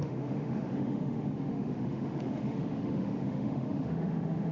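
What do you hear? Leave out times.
Car engine and road noise heard from inside the cabin while driving.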